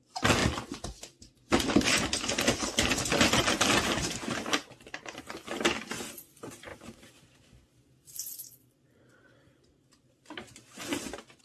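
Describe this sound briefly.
Brown paper crinkling and rustling in loud bursts and short crackles as a cat pounces on it and scrabbles over it.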